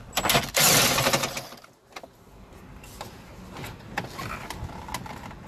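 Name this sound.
impact driver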